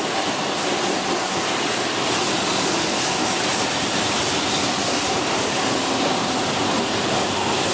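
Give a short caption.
Keihan electric commuter train running past close by: a steady, loud noise of wheels on rails and running gear.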